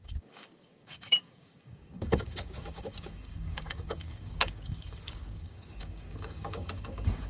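Metal clinks and clicks from hands working the hydraulic fittings on a snowplow's pump and valve block. A steady low rumble comes in about two seconds in and runs under the clinks.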